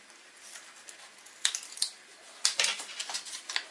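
Scissors snipping open a soft plastic pouch of icing, then the pouch crinkling as it is handled: a few short, sharp crackles and clicks.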